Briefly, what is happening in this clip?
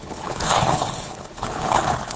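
Dry, crumbled soap pieces crushed and rubbed between the fingers.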